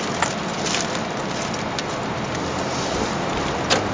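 Steady road and engine noise inside the cabin of a second-generation Toyota Vellfire minivan with a 2.5 L 2AR-FE four-cylinder and CVT, driving along. A few faint clicks come through the noise.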